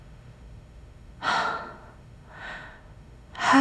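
A woman's breathy sigh about one and a half seconds in, then a fainter breath, then a louder sigh with a little voice in it near the end that runs into her words. These are sighs of relief on waking from a bad dream.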